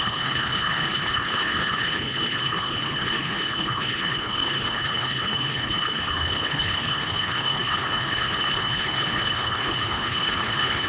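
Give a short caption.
Helicopter turbine engine running on the ground: a steady high whine over a constant rushing engine noise.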